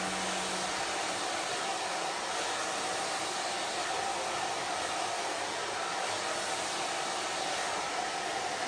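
Handheld hair dryer running steadily, a rushing whir with a steady whine, blowing across a round brush as long hair is blow-dried.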